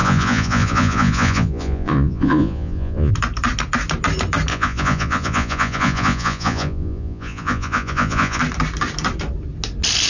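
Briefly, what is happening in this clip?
Rapid, rhythmic scrubbing strokes with a sponge on a chrome shower head and mixer tap, in runs broken by short pauses.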